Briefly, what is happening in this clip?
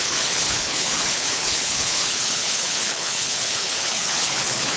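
Waterfall and a rocky mountain stream: loud, steady rushing of falling and tumbling water.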